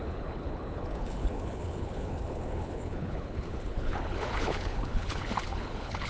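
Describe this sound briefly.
Steady rush of river water below a dam spillway, with wind buffeting the microphone and a few scattered light clicks.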